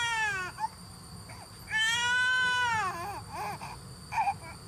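Newborn baby crying: two drawn-out cries, one at the start and another about two seconds in, with short whimpers between.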